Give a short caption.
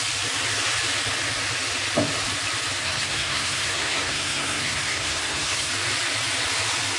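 Two masala-marinated pomfret shallow-frying in oil in a non-stick pan: a steady sizzling hiss.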